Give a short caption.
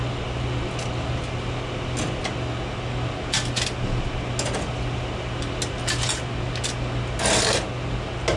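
An air fryer oven running with a steady fan hum, with a few sharp clicks and knocks.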